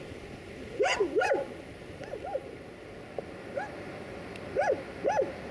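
Dog barking in short pairs of barks. The loudest pair comes about a second in, fainter barks follow, and another clear pair comes near the end.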